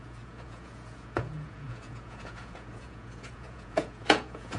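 Hands working a dowel pin into the hole of a wooden side panel: faint rubbing and scraping, with a sharp knock about one and a half seconds in and two more near the end, the second of them the loudest.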